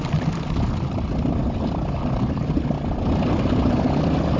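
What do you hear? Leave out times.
Bow-mounted Minn Kota electric trolling motor running steadily and moving the boat through the water.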